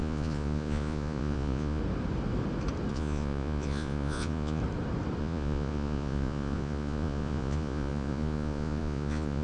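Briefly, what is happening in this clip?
Steady rushing of a nearby mountain river, with scattered small clicks as a folding camping gas stove and its gas canister are handled.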